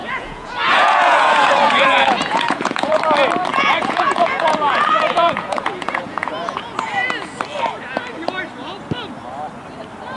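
Outdoor youth football pitch: excited cheering and shouting from young players and spectators as a goal goes in, starting suddenly about half a second in. It is followed by clapping and scattered shouts that die down.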